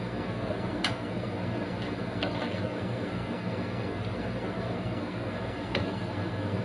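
A few light clinks of a spoon against a glass baking dish as béchamel sauce is spread over macaroni, over a steady low hum.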